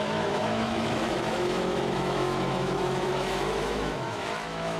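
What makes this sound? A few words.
drag car burnout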